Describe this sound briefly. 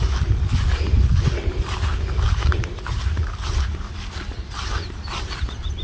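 Footsteps swishing through grass and low weeds as a person walks, with wind rumbling on the microphone.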